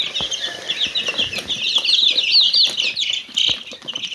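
A brood of two-week-old quail chicks peeping rapidly and continuously, loudest about two and a half seconds in, with a few knocks from the plastic feeder being handled.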